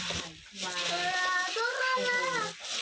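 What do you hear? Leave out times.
Thin plastic carrier bags rustling and crinkling as hands dig through them.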